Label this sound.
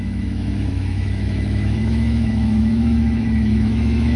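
V8 engine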